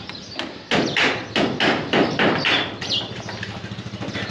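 A quick run of hammer blows on wood, about four strikes a second for a couple of seconds, then a few lighter taps.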